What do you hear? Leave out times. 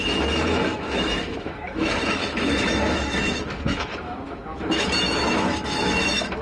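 Sydney freight tram 24s rolling slowly along the rails, its running gear rumbling with a high-pitched squeal that comes and goes.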